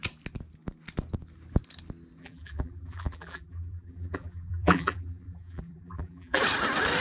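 Small clicks and taps of plastic parts and a hand tool being handled on a workbench. Then, about six and a half seconds in, a cordless drill runs steadily for about two seconds, the loudest sound here, and stops suddenly.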